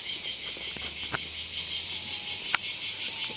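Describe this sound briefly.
A dense, steady chorus of insects in the woods, high-pitched and even throughout. Two sharp clicks break through it.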